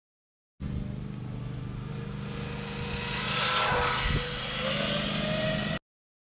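Traxxas Rustler 4x4 VXL RC truck's brushless motor and drivetrain whining as it speeds past. It swells to its loudest about two and a half seconds in, with the pitch dropping as it goes by, and a short knock follows. The sound starts and cuts off abruptly.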